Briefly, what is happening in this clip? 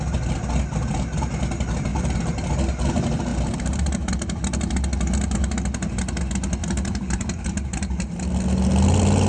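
Drag race car engines.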